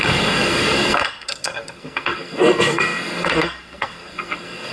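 Light clicks and knocks of small metal carburetor parts and linkage being fitted into a chain saw's fuel-tank housing, scattered through the second half. Before that, a steady hiss and hum cuts off abruptly with a sharp click about a second in.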